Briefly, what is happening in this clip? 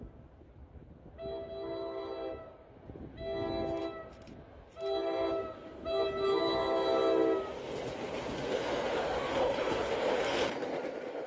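Commuter train's locomotive horn sounding several blasts for a grade crossing, the last held the longest, warning of the train's approach.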